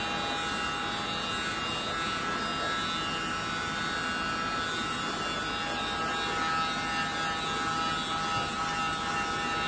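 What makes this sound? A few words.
mini blower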